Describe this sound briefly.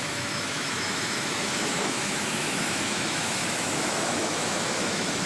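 Hose-fed pet grooming blower running steadily, its air rushing as it dries a dog's thick fur, with a faint steady whine.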